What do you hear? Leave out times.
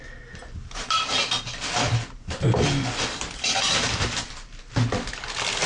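Clinking and knocking of small metal tools and parts being handled: a string of separate clicks and clatters.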